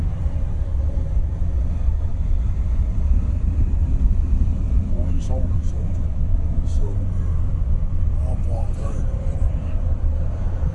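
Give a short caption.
Steady low rumble of engine and tyre noise heard inside a car cabin while it drives along at road speed.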